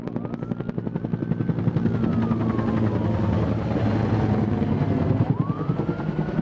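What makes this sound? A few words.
helicopter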